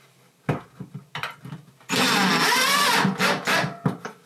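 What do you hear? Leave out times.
Gloved hands turning a clear plastic 20-inch whole-house filter housing onto its threaded cap.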